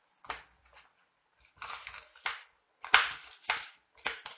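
Slime with rice mixed into it being squeezed and kneaded by hand in a plastic container: several short bursts of squishing sound, the loudest a little after three seconds in.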